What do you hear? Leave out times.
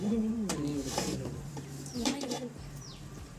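Large metal lid, heaped with burnt charcoal for the dum, knocking and scraping against the rim of the biryani pot as it is lifted off, with a few sharp clanks.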